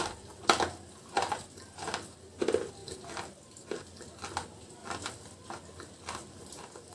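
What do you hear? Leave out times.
Close-up biting and chewing of hard white chips coated in black paste: sharp crunches and crackles.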